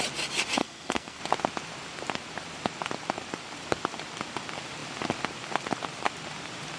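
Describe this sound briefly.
Rain falling steadily on a surface, with many separate drops striking.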